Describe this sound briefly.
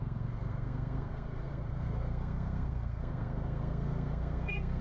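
Bajaj Dominar 400's single-cylinder engine running at a steady pace while riding.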